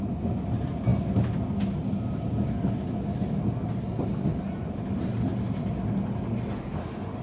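Tram running along the line, heard from inside the passenger car: a steady low rumble of wheels on rails, with a few sharp clicks.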